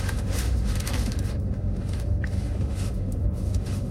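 Steady low rumble inside a car cabin, with faint scattered clicks and rustles from people eating chicken wings out of a takeout container.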